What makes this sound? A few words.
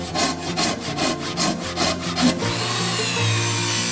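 saw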